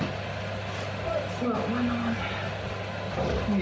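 Washed laundry being pulled out of a front-loading washing machine's drum, cloth rustling and shifting, over a steady low hum; a louder burst of handling noise comes near the end.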